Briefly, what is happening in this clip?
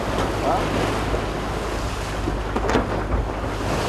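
Wind rumbling steadily on the microphone over the rush of choppy sea water around a boat under sail.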